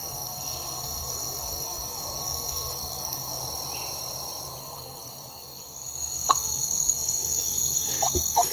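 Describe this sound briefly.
Osceola wild turkey gobbling from the roost.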